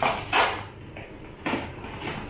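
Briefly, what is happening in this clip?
Cardboard packing sleeves rustling and scraping in several short bursts as they are worked loose and pulled off a bicycle's handlebars.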